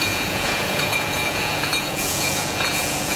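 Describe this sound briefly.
Bottling-line machinery running with a steady high tone, and glass wine bottles clinking against each other on the conveyor.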